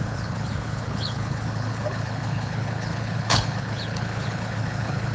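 Steady low mechanical hum, like an engine running in the background, with a single sharp click about three seconds in.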